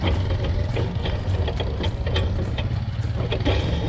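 Quad bike engine running low and steady as the quad is ridden slowly, with frequent short clicks and rattles over it.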